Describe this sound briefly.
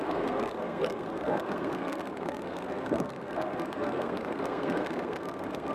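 Indistinct, muffled speech running on over steady road noise from a car driving on a highway.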